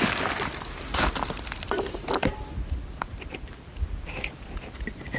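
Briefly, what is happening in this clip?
Dry fallen leaves rustling and crunching.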